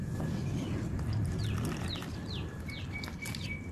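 A small bird chirping, a run of short falling chirps about twice a second, over a steady low background rumble. A thin steady tone sounds alongside near the end.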